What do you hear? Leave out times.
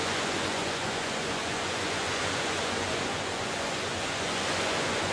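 Steady rushing hiss of an indoor diving-pool hall, even and unbroken, with no voices or distinct events.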